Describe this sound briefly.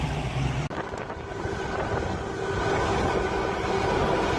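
Motorboat running at speed: a steady engine drone mixed with water rushing past the hull and wind buffeting the microphone.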